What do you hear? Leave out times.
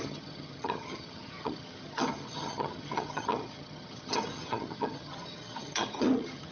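Dake arbor press pressing a ball bearing into an electric motor's end bell through a socket: a series of irregular metallic clicks and knocks.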